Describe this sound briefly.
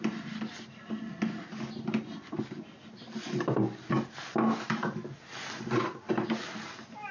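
Chisel paring shavings off a wooden spoon blank.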